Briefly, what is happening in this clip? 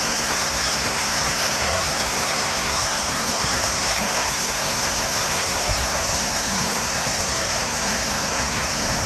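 Shallow stream rippling over rocks and stones, a steady even rush of water.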